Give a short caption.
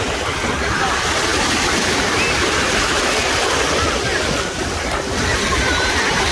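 Sea waves washing onto a beach.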